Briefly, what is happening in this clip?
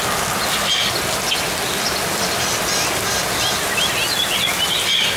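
Steady rain falling outdoors.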